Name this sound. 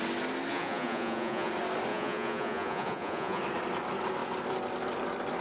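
race car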